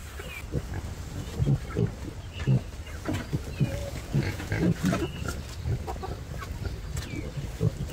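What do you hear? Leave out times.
Young wild boar piglets grunting as they root about in a dirt pen.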